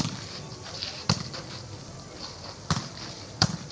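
Volleyball being struck by players' hands and forearms during a rally: four sharp smacks at uneven intervals, the last two close together.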